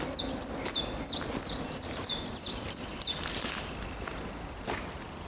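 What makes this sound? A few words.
songbird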